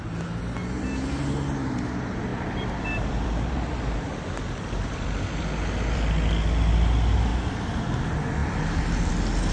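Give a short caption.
City street traffic at an intersection: a city bus drives through close by.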